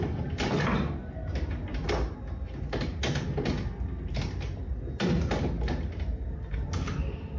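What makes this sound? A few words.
knocking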